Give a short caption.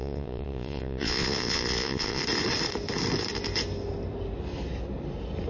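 Stick-welding arc from a 7018 electrode crackling in two runs.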